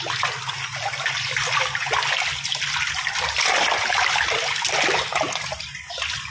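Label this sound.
fish splashing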